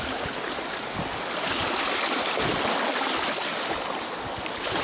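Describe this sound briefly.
Small Baltic Sea waves washing in over the sand at the water's edge.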